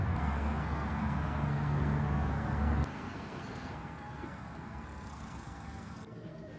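Outdoor parking-lot noise: a steady low rumble that cuts off abruptly about three seconds in, giving way to quieter indoor store ambience.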